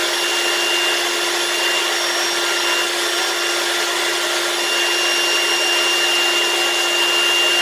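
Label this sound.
balloon pump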